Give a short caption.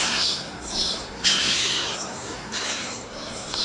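Common starlings calling around a nest box.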